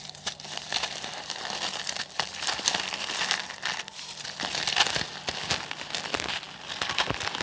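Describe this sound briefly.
Dry, set pure cement being crumbled and crushed by hand into a cement pot: a continuous gritty crackling and crunching.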